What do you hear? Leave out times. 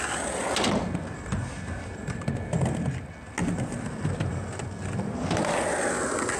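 Skateboard wheels rolling on concrete, with a series of sharp clacks as the board hits the ground.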